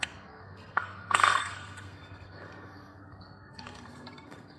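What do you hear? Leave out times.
Scattered metallic clinks and knocks from tools and parts being handled on a Mazda LF cylinder head, a few of them ringing briefly.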